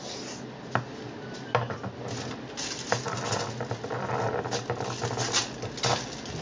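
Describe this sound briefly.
Irregular sharp clinks, clacks and short scrapes from a metal palette knife and cake board knocking against a cake turntable, over a steady low hum.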